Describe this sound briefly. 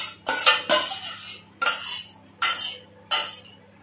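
A steel spoon scraping and knocking thick cooked wood-apple pulp out of one steel pot into another.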